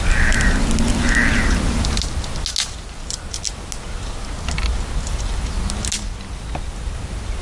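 A crow cawing twice, about a half and one and a half seconds in, over a low rumble, followed by a few sharp clicks.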